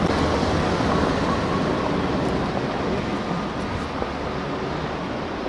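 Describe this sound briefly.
Wind buffeting the microphone.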